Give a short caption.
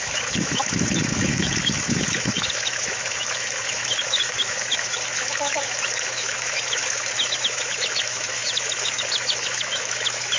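Young chicks peeping continually, many short high peeps over a steady hiss.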